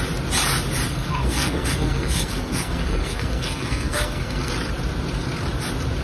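Silicone spatula stirring sugar into liquid in a nonstick pan: a faint series of soft scraping strokes against the pan bottom.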